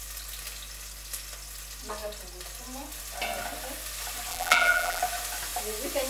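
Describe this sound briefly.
Sliced red onions hitting a hot pot and sizzling as they start to fry, the sizzle starting suddenly at the drop.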